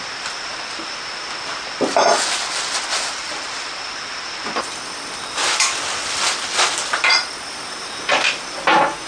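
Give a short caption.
A hammer nailing wooden wall boards.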